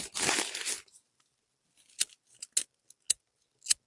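Hand-picking leafy plants into a plastic bag: about a second of rustling from the bag and foliage, then a few short, sharp snaps as stems are picked.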